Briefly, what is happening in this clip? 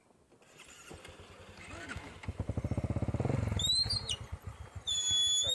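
Dirt bike engines running on a trail descent.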